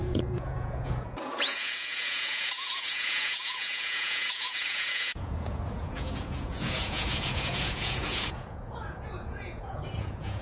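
DeWalt biscuit joiner cutting biscuit slots in pine boards: its high whine winds up about a second in, shifts briefly in pitch a few times as it cuts, and stops abruptly about four and a half seconds in. Softer handling noises follow.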